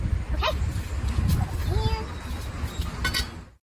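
Hot forged steel knife blade quenched in a bucket of water, over a steady low rumble, with a few short squeaky voice sounds. A metallic clink comes near the end, as the tongs are set down on the anvil.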